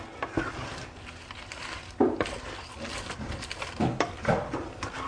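Wooden spoon stirring fried tortilla chips into salsa verde in a metal pan: irregular scraping and knocking against the pan, with the sharpest knock about two seconds in.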